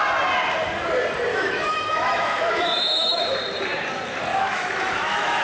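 Many overlapping voices of coaches and spectators shouting in a large, echoing sports hall during a wrestling bout, with a brief high steady tone about two and a half seconds in.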